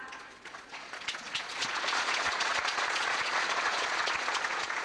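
Large crowd applauding, the clapping building up about a second in and then going on steadily.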